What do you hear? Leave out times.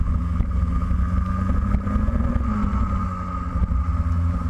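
Racing kart's engine heard onboard, revving up and dropping back several times as the kart accelerates along the straights and lifts for the corners, over a steady low rumble.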